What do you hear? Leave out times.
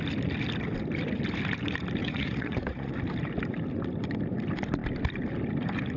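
Water noise recorded by a camera held underwater just below the surface: a steady, muffled rush with a few faint clicks.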